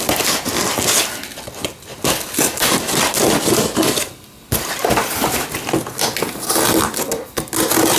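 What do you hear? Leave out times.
Clear plastic packing tape being picked at and torn off a cardboard shipping box: irregular crinkling, scraping and ripping of tape and cardboard.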